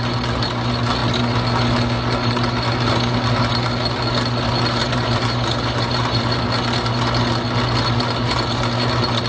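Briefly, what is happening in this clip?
Small metal lathe started up and running steadily under power, with a constant motor hum and the whir of its geared drive. The lathe is set up for single-point thread cutting with a hand-ground tool.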